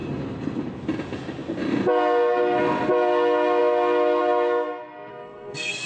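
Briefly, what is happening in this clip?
A rail train's horn sounding at a grade crossing.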